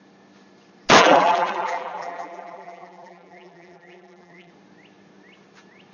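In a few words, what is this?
rifle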